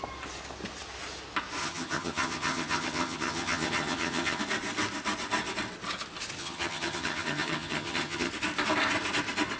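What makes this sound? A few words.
wire brush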